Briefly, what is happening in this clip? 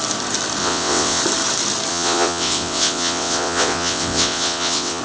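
Shark DuoClean upright vacuum running on carpet, its motor whirring steadily with a rushing of air. It sucks up dry debris in passes back and forth, with scattered crackles and rattles as hard bits are picked up.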